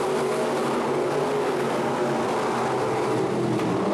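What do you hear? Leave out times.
A pack of dirt-track sport modified race cars running laps at racing speed, their engines overlapping into one loud, continuous sound. The pitch rises and falls slightly as the cars work through the turns.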